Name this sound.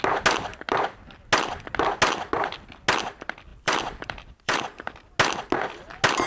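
pistol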